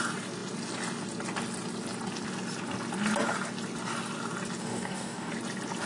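Thick vegetable korma simmering in a nonstick frying pan while a silicone spatula stirs and scoops it, over a steady low hum. One sharp knock comes a little over three seconds in.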